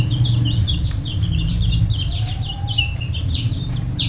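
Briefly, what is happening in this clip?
A flock of young chicks peeping steadily.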